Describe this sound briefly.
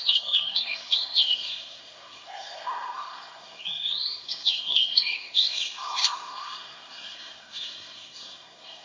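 Oriental magpie-robin singing: repeated phrases of clear, quick whistled notes that slide up and down, with short pauses between phrases.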